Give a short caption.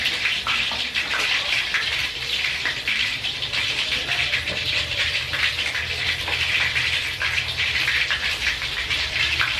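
Whole fish and garlic cloves shallow-frying in hot oil in a wok: a steady sizzle with constant small crackles and pops of spattering oil.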